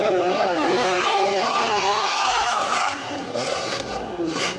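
Dirt bike engine revving hard, its pitch wavering up and down as the throttle works, then dropping lower and quieter about three seconds in.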